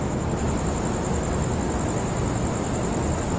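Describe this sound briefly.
Crickets trilling steadily at a high, even pitch over a steady low rushing background noise.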